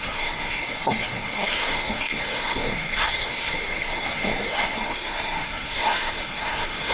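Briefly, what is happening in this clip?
Dry roasted mustard and fenugreek seeds pattering faintly into a stone mortar, with scattered light ticks.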